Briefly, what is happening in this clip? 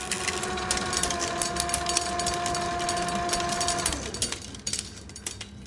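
Spinning film reel on an editing machine: a steady motor whine with dense crackling and ticking.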